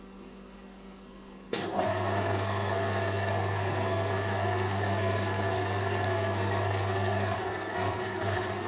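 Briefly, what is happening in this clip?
TV-4 benchtop lathe running with its feed gearbox and lead screw engaged for thread-cutting, its motor humming and gears whirring. It is switched off and on.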